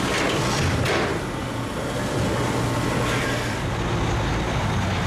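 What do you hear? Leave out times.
Sugar mill cane-unloading machinery running: a loud, steady mechanical din with a constant low hum as cut sugar cane spills off a truck trailer over the rotating feed drums.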